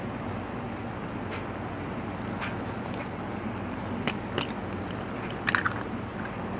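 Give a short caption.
Someone eating with a metal fork from a glass bowl: a few scattered sharp clicks of fork against glass and bites.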